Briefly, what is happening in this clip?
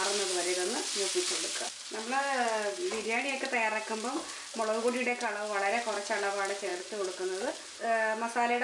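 Sliced onions and spice powders frying in a pan, sizzling as a spatula stirs them.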